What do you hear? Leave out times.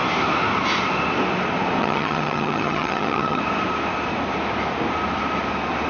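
Osaka Metro 400 series subway train running, heard from inside the car: a steady rumble of wheels and running gear with a faint, steady high whine.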